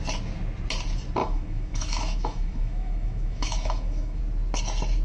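A metal spoon tossing spiced paneer cubes in a plastic bowl: irregular soft scrapes and light clicks as the spoon strikes the bowl, about ten in all.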